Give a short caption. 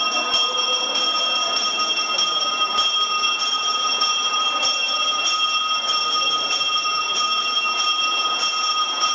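Bells ringing on and on without a pause, their bright ringing tones held steady throughout, with a low murmur of voices beneath.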